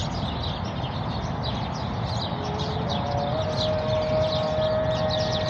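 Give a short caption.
A flock of birds chirping together as they settle to roost at dusk, a dense stream of short high chirps.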